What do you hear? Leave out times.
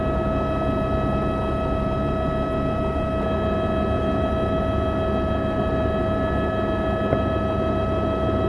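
Steady drone of a helicopter's engine with a constant high whine over a rushing noise, unchanging in pitch.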